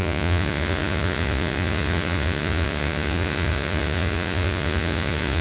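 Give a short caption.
Diesel passenger train standing at a platform, its engine idling with a steady low hum.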